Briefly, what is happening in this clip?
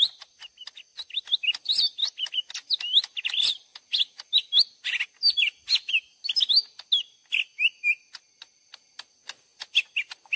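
Lesser green leafbirds (cucak ijo mini) calling back and forth in rapid, varied chirps and short whistled glides, two birds answering each other as if fighting; a lure call for trapping.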